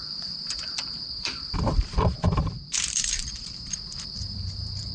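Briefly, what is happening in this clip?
Insects trilling steadily in quiet stretches, with scattered clicks and knocks.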